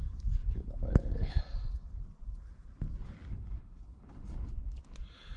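Wind buffeting the microphone as a low, uneven rumble, with faint rustling and a single sharp click about half a second in.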